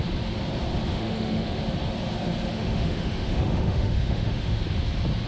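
Wind buffeting the microphone over the steady running of a combine harvester's engine and unloading auger, with shelled corn pouring out of the auger spout into a grain cart.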